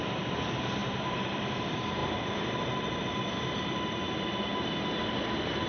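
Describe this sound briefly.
New York City subway trains running through an underground station: a steady heavy rumble of wheels on rails.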